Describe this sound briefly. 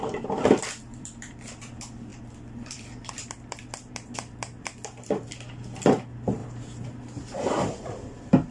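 Hard plastic toy doctor-set pieces handled by hands: irregular clicks, taps and short rattles, including the hinged jaws of a pink plastic toy teeth model opening, over a faint steady hum.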